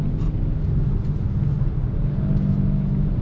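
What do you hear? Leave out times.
Audi S3 8V's ABT-tuned 2.0-litre turbocharged four-cylinder pulling hard at high revs, heard inside the cabin. The engine note climbs and drops back repeatedly with gear changes of the DSG gearbox and lifts of the throttle.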